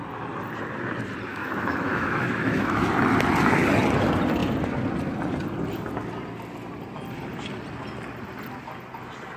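A vehicle passing by on the road, its noise building to loudest about three and a half seconds in and then fading away.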